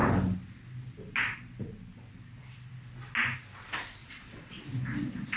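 Hand-thrown boccette billiard balls: a knock as the ball leaves the hand, a thud, then the low rumble of the ball rolling across the cloth. Sharp clicks follow about one and three seconds in as balls strike each other, then a few fainter knocks.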